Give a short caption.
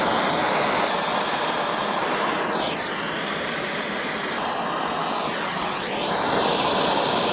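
Handheld gas torch burning with a steady hiss while heating copper pipe fittings for soldering.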